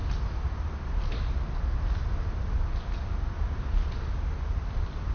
cologne, weiden, lenau-hoelderlinstrasse, gang unter bäumen
nachmittags in einfamilienhaussiedlung, ein luxus pkw startet, gang durch regennassen weg unter bäumen, hundespaziergänger, schritte auf matschigem grund
soundmap nrw - social ambiences - sound in public spaces - in & outdoor nearfield recordings